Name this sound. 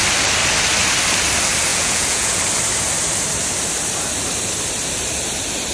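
street ambience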